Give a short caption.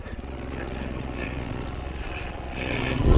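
Honda Trail 125's small single-cylinder four-stroke engine running as the bike is ridden, rising and falling in pitch with several louder bursts of throttle.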